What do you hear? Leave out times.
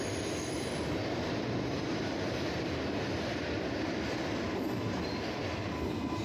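R142-series New York City Subway train running through the station at close range: a loud, steady rumble of steel wheels on rail.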